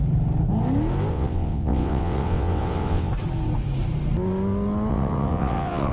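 A Corvette's engine heard from inside the cabin as the car accelerates hard, its revs climbing and dropping through gear changes. About four seconds in it cuts to a Kawasaki sport motorcycle's engine pulling up through the revs in a rising whine, shifting up near the end.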